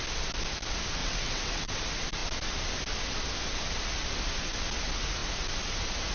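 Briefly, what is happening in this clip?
Loud, steady static hiss from a nest camera's audio feed.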